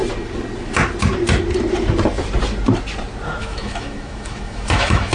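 Short, sharp taps of an egg and a plastic cup being handled on a hard kitchen countertop: three quick taps, a single one, then three more.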